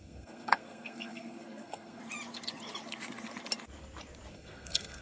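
Wooden fork and spoon knocking and scraping against a ceramic plate while eating, with small scattered clicks and two sharper knocks, one a little under a second in and one near the end.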